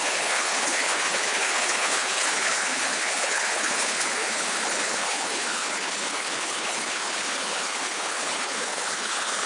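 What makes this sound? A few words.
stream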